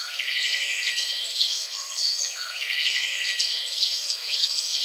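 Outdoor ambience of birds chirping and calling, with a rapid buzzy trill that comes in twice, over a faint steady hiss.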